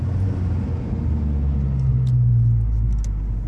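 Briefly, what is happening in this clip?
Car engine accelerating hard, heard from inside a car's cabin.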